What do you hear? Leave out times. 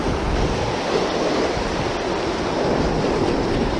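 Sea surf washing over shore rocks, a steady rushing that swells and eases, with wind buffeting the microphone.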